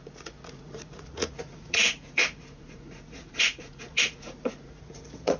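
Violin neck joint, its glue softened with hot water, being worked loose from the body with a thin blade: a run of irregular sharp cracks and creaks of wood and glue, several of them loud.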